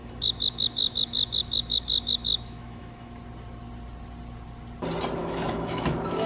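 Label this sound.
whisk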